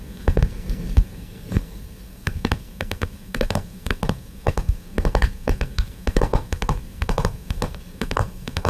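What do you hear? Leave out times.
Fingernails tapping on a cardboard eyeshadow palette.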